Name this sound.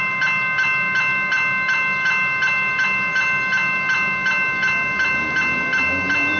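crossing bell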